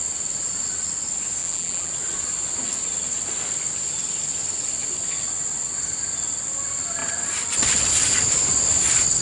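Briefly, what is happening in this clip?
Steady, high-pitched insect chorus droning on one unbroken tone.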